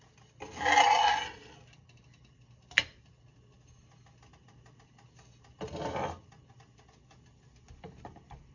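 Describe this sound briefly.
Kitchen handling noises at a stovetop cast-iron skillet over a steady low hum.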